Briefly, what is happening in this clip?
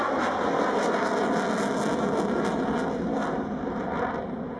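MiG-29's twin Klimov RD-33 turbofans running hard with afterburners lit through a high-speed turn.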